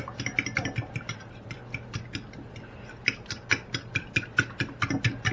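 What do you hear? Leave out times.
Metal fork beating eggs and half-and-half in a glass pie dish, the tines clicking and scraping against the glass.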